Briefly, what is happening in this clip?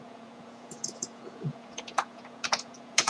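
Computer keyboard typing in short bursts of keystrokes.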